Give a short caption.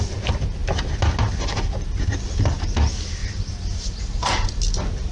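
Scattered light clicks and knocks of hard plastic parts being handled as a bulb holder is fitted to a clear plastic project box.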